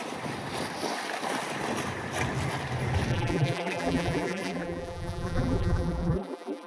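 Ford diesel V8 pickup engine (6.9 IDI) revving as the truck slides on ice, with wind rushing across the microphone. The engine swells twice, loudest about five seconds in as the truck comes toward the camera, then drops away suddenly near the end.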